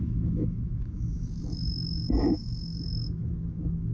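An insect's high, steady trill lasting about two seconds, over a low steady hum. A short thump, the loudest sound, comes in the middle of the trill.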